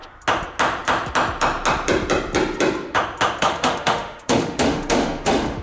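Hammer tapping repeatedly on the dented roof panel of a 2007 Ferrari 612, about three to four quick blows a second with a short break about four seconds in. The blows knock down a raised ridge in the roof metal during dent repair.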